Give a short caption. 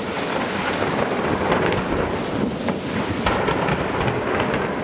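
Thunder rumbling in long, overlapping rolls over the steady hiss of rain.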